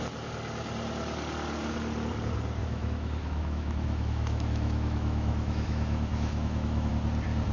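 Toyota AE86 Corolla GTS's 4A-GE four-cylinder engine idling steadily, warm, with its new fuel pump fitted. It is heard at the exhaust and gets louder about two seconds in.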